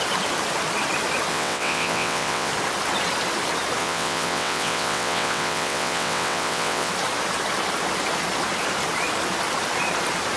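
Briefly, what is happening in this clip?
Steady hiss, with faint light ticking now and then from spice seeds being stirred as they dry-roast in a nonstick pan.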